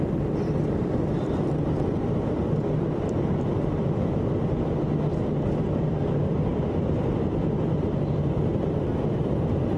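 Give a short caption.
Cabin noise of a McDonnell Douglas MD-88 airliner in flight: the steady rumble of its two rear-mounted Pratt & Whitney JT8D turbofan engines and the airflow, with a low steady hum underneath.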